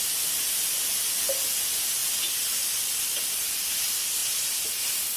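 Tomato puree, ground with green chilli and ginger, sizzling loudly as it hits hot mustard oil and spices in an iron kadhai: a steady hiss while it is stirred.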